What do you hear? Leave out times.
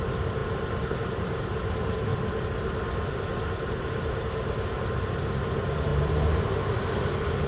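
An engine idling steadily: a constant hum with a few unchanging tones.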